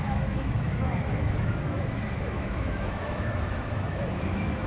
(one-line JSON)
{"title": "Brighton Pier 2008", "date": "2008-04-26 15:00:00", "description": "A walk along Brighton Pier April 26th 2008 3pm.", "latitude": "50.82", "longitude": "-0.14", "timezone": "Europe/London"}